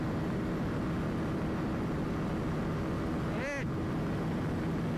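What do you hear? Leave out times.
Single-cylinder 373 cc sport motorcycle engine held flat out near top speed, about 160 km/h, under a heavy rush of wind over the camera.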